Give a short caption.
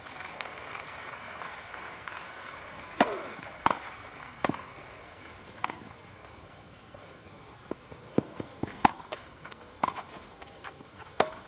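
Tennis rally on a grass court.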